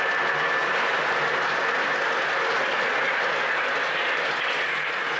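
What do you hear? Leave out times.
O gauge model train running on the layout: a steady rushing rumble of wheels rolling on the track.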